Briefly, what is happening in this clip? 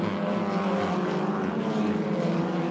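Racing touring car engines at full throttle, the note climbing through each gear and dropping at every upshift.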